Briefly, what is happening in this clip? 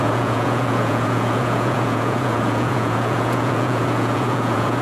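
Stanko engine lathe running under power feed, the carriage and power compound traversing after a change of feed direction: a steady mechanical hum with a strong low drone.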